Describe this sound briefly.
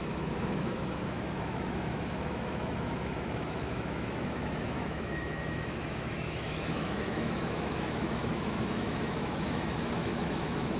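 CNC router running with steady machine noise.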